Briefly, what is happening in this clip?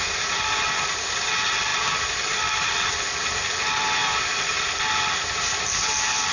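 Electric mitre saw running with a steady whine.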